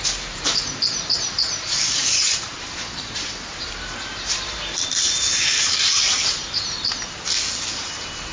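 Dried palm-leaf strips rustling and scraping in short dry bursts as they are worked and split by hand, with a few faint bird chirps in the background.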